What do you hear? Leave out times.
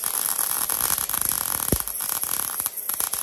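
MIG welder arc crackling steadily as it runs a weld on a steel chassis strengthening plate.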